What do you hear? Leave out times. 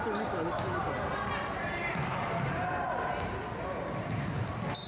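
A basketball bouncing on a hardwood gym floor during play, with voices in the gym throughout.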